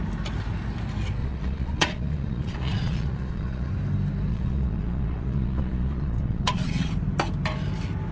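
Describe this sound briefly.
Fried noodles sizzling in a large flat steel pan as two metal spatulas stir and toss them, with scattered sharp clanks of the spatulas striking the pan.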